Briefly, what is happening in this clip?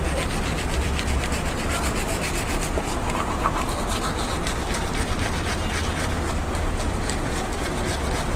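Manual toothbrush scrubbing teeth through a mouthful of toothpaste foam: faint, rapid back-and-forth brushing that keeps up steadily.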